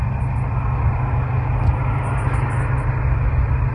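Night insects, crickets, chirping high-pitched in short pulsing bursts every second or two over a steady low rumble.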